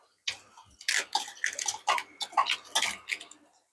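Mukbang eating sounds: slurping from a bowl of sour soup and wet, smacking chewing, a quick irregular run of noises from about half a second in.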